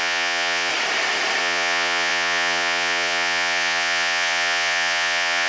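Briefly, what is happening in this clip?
Rear-mounted twin turbofan engines of a business jet running at taxi idle: a steady, even jet hiss and whine that does not change.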